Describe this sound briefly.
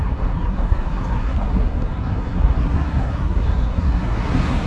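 Footsteps walking on a concrete sidewalk over steady street ambience with a low wind rumble on the microphone.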